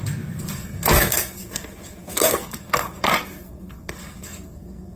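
A plastic whipped-topping tub and its lid being handled: a handful of sharp plastic clicks and knocks, the loudest a thump about a second in.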